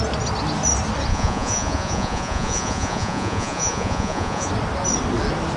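Small bird chirping repeatedly in short high notes, about once a second, over a steady low rumble of outdoor background noise.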